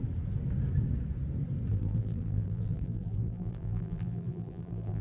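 Steady low rumble of a moving horse-drawn tram, heard from its open upper deck, with a few faint clicks about halfway through.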